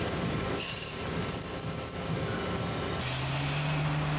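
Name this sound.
CNC machine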